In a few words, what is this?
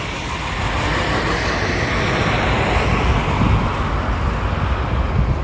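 wind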